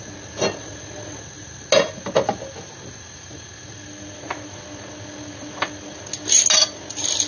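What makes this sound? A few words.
popcorn kernels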